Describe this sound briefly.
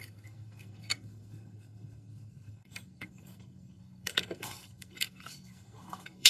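Screwdriver working a rusted screw out of an old overlock sewing machine's metal plate.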